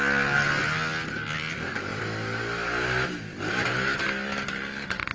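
Small single-cylinder pit bike engine revving hard, easing off for a moment about three and a half seconds in and then revving up again. A quick run of sharp clicks near the end.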